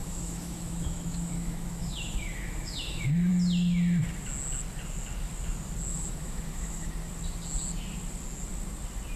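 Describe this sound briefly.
Mobile phone vibrating.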